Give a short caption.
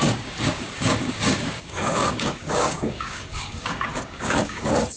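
Hand work on a wooden log beehive: runs of quick rubbing and sawing strokes on wood, broken up by sharp knocks and taps.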